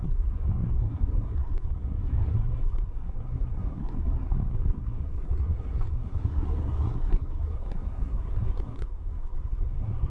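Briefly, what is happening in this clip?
A car's engine and road noise heard from inside the cabin while driving, a steady low rumble.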